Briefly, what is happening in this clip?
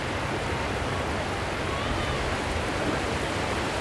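Steady rushing noise of sea surf washing onto the shore.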